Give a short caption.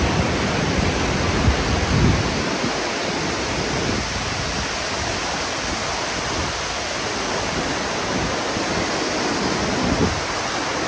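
Steady wash of ocean surf breaking on a beach, with a few low gusts of wind buffeting the microphone.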